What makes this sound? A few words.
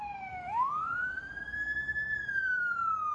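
siren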